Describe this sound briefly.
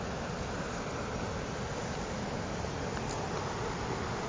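Steady outdoor background noise: an even hiss with a low rumble underneath, unchanging throughout, with no distinct events.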